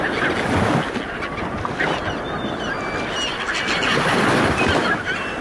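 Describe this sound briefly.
A dense chorus of many birds calling at once over a steady wash of noise.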